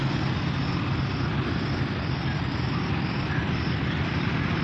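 Outdoor roadside ambience: a steady low rumble and hiss, with faint insect chirping repeating about two to three times a second.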